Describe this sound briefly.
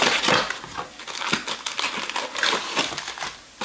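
A 2020 Panini Select Baseball hobby box being torn open by hand, with irregular tearing and crinkling of its wrapping and the foil packs inside as they are pulled out and stacked.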